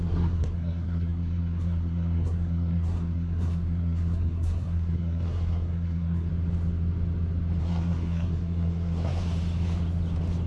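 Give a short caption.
A truck engine idling with a steady, even low hum. Faint rustles and scuffs come now and then from a plastic tarp being handled on the ground.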